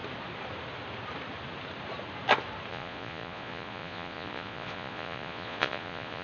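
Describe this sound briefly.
Steady hiss of rain falling, with a few sharp knocks standing out.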